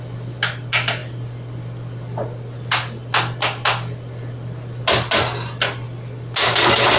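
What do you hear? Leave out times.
Kitchen items handled on a counter.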